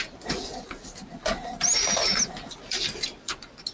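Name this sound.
breathing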